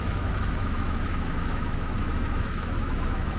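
Road traffic: vehicle engines running with a steady low rumble, under an even hiss of rain and wet roads.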